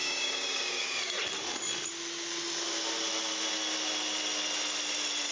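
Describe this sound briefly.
ES Industrial LH216K cordless drill running a 5 mm metal bit through a thin-walled steel square tube in drilling mode: a steady motor whine that sags slightly in pitch under load and cuts through easily.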